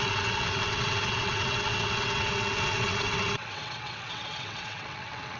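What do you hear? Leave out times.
Metalworking lathe running steadily under a cut, with a steady whine, as the steel collet holder is machined.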